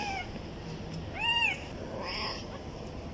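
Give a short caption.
Ten-day-old kittens mewing.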